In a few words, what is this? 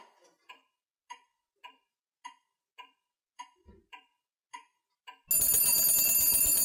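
clock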